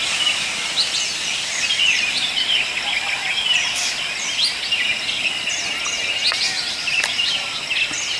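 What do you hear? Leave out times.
Many small birds chirping and calling over a quiet open-air background.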